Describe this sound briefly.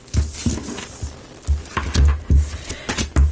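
Tarot cards being handled at a table.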